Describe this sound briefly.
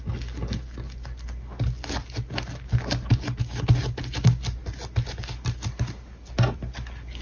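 Thick pink slime packed with foam beads being squished and pressed flat by hand, giving a stream of sticky crackles and pops.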